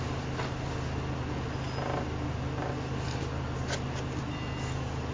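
City bus engine running with a steady low hum, heard from inside the cabin, with a few faint clicks and rattles.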